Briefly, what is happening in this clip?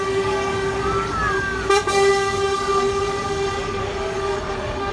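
Lorry air horns held in long steady blasts, several horn tones sounding together.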